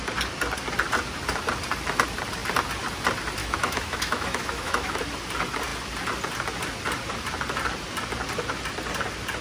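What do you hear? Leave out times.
Steady summer rain: an even patter with many close, sharp ticks of individual drops striking nearby surfaces.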